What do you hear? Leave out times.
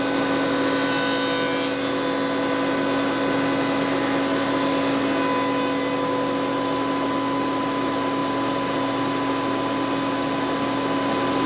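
Spindle shaper and its power feeder running steadily with a constant hum, while a cabinet door panel is fed past the cutter to profile its edge.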